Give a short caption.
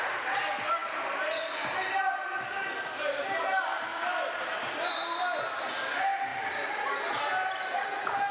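Basketball bouncing on a hardwood gym floor amid many overlapping, unintelligible voices of players and spectators, echoing in a large hall.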